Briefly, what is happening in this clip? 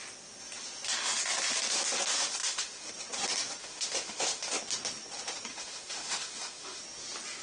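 Rustling, rubbing and scattered light clicks from handling a model airplane's wing and its servo wiring as the wing is slid onto the fuselage.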